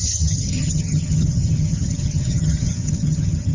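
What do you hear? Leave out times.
Pancake frying in oil in a pan: a steady sizzle that swells several times, with scattered clicks and scrapes of a wooden spatula against the pan.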